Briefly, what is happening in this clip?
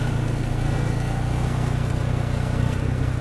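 A vehicle engine running steadily while driving, a low drone with road noise.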